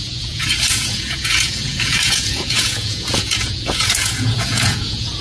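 Wire tines of a metal fan rake scraping and rattling through loose, clumpy garden soil in repeated short strokes, with light clinks against clods and stones. The rake is drawing a thin layer of soil over freshly sown seeds.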